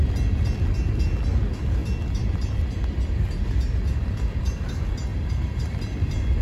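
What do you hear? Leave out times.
Freight train of tank cars, covered hoppers and boxcars rolling past close by.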